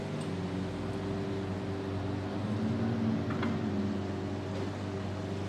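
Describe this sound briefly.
Ferrari LaFerrari's 6.3-litre V12 running at low revs in traffic.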